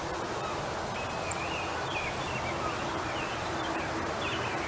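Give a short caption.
Birds calling and chattering in scattered bursts over a faint, steady distant city hum.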